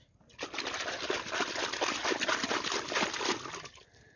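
Wet splashing and slapping in shallow water as hands work among live fish in a plastic basin. It starts about half a second in, lasts about three seconds and dies away.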